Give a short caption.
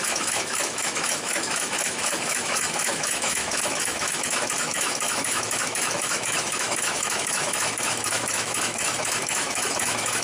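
Fast, even mechanical ticking that runs on steadily, like a running clockwork movement.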